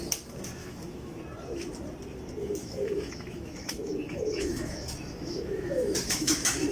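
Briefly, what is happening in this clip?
Lahore tippler pigeons cooing repeatedly in the loft, with occasional sharp flutters of wings.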